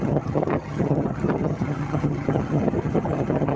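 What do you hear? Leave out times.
Wind buffeting the microphone of a phone camera on a moving motorcycle: a loud, irregular low rush that masks the engine and road noise underneath.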